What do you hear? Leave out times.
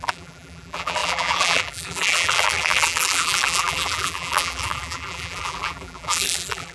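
Folded origami paper crinkling and rustling as it is handled.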